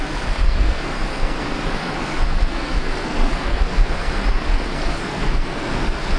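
Steady rushing noise with an irregular low rumble underneath: air buffeting the microphone.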